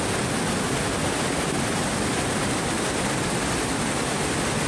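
Small rocky woodland stream rushing over little cascades: a steady, even rush of water.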